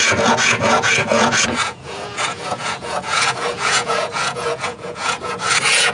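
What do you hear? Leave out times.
Hand-held paint scraper drawn in quick repeated strokes across a wooden cabinet top, scraping off the old finish.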